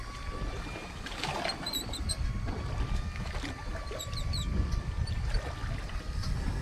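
Uneven low rumble of water and wind around a small open fishing boat at sea, with a faint thin steady whine and a few faint high chirps over it.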